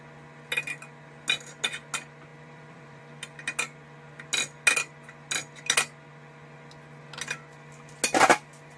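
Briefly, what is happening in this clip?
Kitchen utensils clinking and scraping against a glass baking dish and a skillet while sauce is spooned over chicken wings: a string of short, irregular knocks and clinks.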